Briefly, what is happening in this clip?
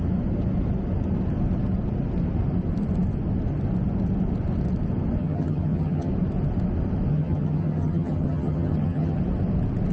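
Steady jet airliner cabin noise at cruise, heard from a seat over the wing: the constant rush of airflow and the engines, with a steady low drone.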